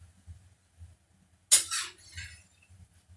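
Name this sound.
wok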